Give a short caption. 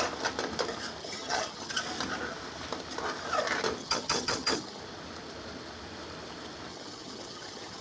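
Curry sauce sizzling in a pan.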